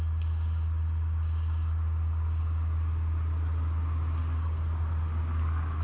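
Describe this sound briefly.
Street ambience with a loud, steady low rumble.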